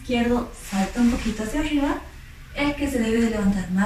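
A woman speaking, in short phrases with brief pauses.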